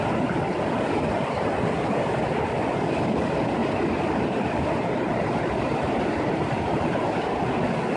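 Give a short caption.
Shallow mountain river rushing over rocks and stones, a steady, unbroken sound of flowing water.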